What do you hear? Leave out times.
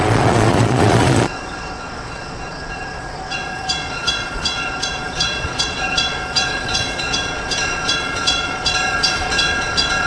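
A diesel locomotive horn chord fades out, and after a cut a grade-crossing bell dings steadily.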